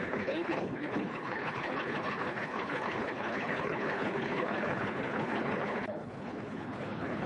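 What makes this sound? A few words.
truck engine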